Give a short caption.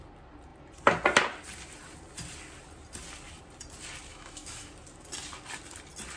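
Hands tossing egg-dipped chicken pieces in flour in a stainless steel bowl: soft handling noise with small clicks and knocks against the metal.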